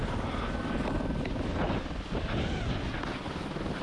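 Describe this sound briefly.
FPV drone's propellers buzzing in flight, the buzz shifting up and down in pitch as the throttle changes.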